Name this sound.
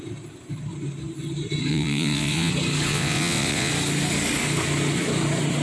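engine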